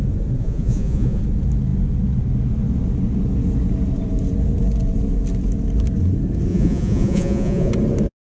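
2015 Ford Mustang GT's 5.0 V8, fitted with long-tube headers and Borla ATAK mufflers, heard from inside the cabin, giving a steady low exhaust rumble while the car rolls slowly. It cuts off suddenly near the end.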